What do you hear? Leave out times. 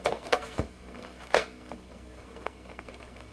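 Clear plastic blister packaging crackling and clicking as it is handled, bent and pulled apart, in irregular sharp crackles with a few louder snaps.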